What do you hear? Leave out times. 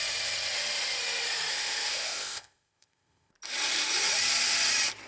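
Power drill boring into the edge of a plywood panel with a long twist bit, in three runs that start and stop abruptly. The motor's pitch wavers as the bit loads up in the cut.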